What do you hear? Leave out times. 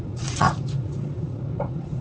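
Sharp clicks and knocks of kitchen utensils and a bowl being handled on a worktop.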